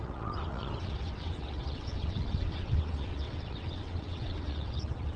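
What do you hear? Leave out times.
A flock of Eurasian tree sparrows chattering, with many short overlapping chirps throughout, over a low steady rumble.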